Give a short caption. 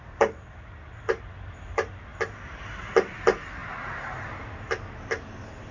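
Pileated woodpecker pecking at a house window: single sharp knocks of its bill on the glass and frame, in irregular runs of a few strikes with pauses between. The bird is striking at its own reflection in the glass.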